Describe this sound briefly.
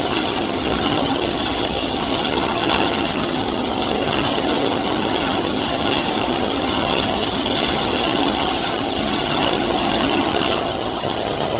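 Steam railway train running: a steady, even mix of rumble and hiss.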